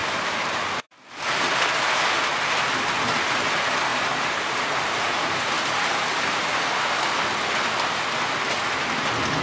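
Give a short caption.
Steady rain on a corrugated roof, with water running and dripping off the eaves.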